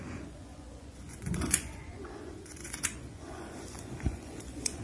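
Hair-cutting scissors snipping through strands of hair, a few crisp snips with the loudest a little under two seconds in.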